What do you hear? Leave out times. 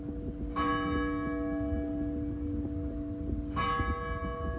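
Church bell in the tower tolling slowly.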